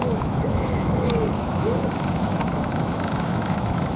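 A pigeon cooing, a few short coos that rise and fall in pitch during the first two seconds, over a steady low rumble.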